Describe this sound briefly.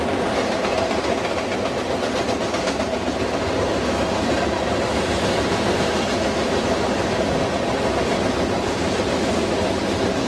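Freight cars of a mixed freight train rolling past at speed: a steady rumble and rattle of steel wheels on the rails and the cars' bodies.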